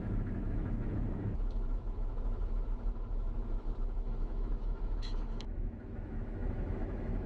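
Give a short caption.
Cat Lexion combine harvester running under load while cutting soybeans, a steady drone of engine and threshing machinery heard inside the cab.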